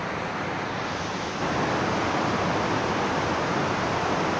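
Steady rushing noise with no distinct tones or knocks, growing a little louder about one and a half seconds in.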